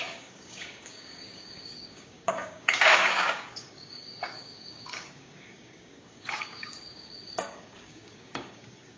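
Stainless steel pot and bowl knocking and clattering as they are handled, with a run of loud clanks about two and a half seconds in. Between the knocks, water sloshes in the steel bowl as lentils are washed by hand.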